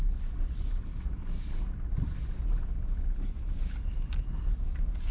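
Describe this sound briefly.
Steady low rumble of a vehicle driving slowly, heard from inside the cab, with scattered clicks and pops of gravel under the tyres.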